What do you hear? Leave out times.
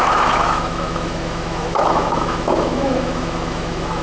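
Tennis ball struck with a racket on a clay court.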